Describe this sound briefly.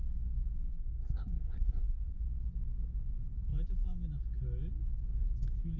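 Steady low road and engine rumble inside a moving car's cabin, with the sunroof open, under voices talking and laughing.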